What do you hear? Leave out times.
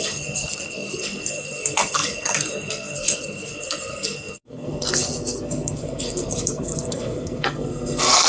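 Metal ladle clinking and knocking against a cooking pot as tomato sauce is ladled into plastic cups, with scattered clinks and clunks.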